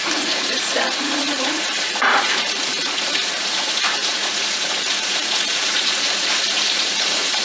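Cornmeal-breaded catfish fillets frying in a pan of hot oil, a steady sizzle. There is a single sharp tap about two seconds in.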